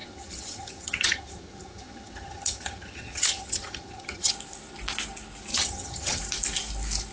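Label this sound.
piping bag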